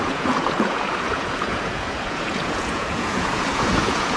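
Steady rush of running water from a small river rapid.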